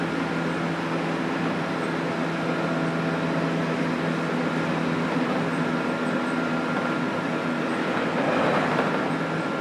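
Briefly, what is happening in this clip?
Interior running sound of a JR Kyushu 817 series 3000-subseries electric train motor car at steady speed: wheels rolling on the rail with a steady hum from the Hitachi IGBT inverter-driven traction motors.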